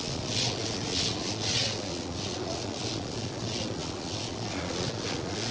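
Whiteboard eraser scrubbed back and forth across a whiteboard, a soft rubbing stroke repeating about every half second.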